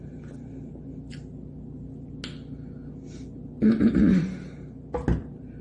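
A person's short wordless vocal sound about three and a half seconds in, the loudest thing here, followed by a brief low knock, over quiet room tone with a few faint small clicks.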